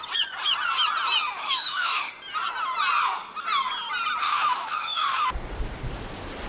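A flock of gulls calling, many overlapping squawks, for about six seconds; then the calls cut off abruptly and a steady wash of sea waves with a low rumble takes over.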